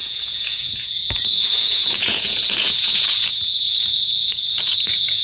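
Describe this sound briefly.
Steady high-pitched chorus of forest insects, with scattered rustles and crunches of footsteps and hands moving through dry leaf litter.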